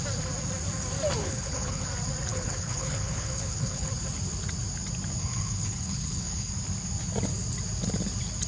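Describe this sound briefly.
Insects droning steadily in two high, even pitches over a low steady rumble, with a few short falling squeaks now and then.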